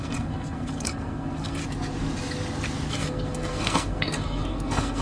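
A person biting into and chewing a cooked string bean, with a few sharp crunchy clicks near the end, over a steady low hum.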